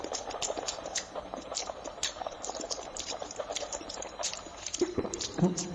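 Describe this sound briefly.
Close-up sounds of mouths eating.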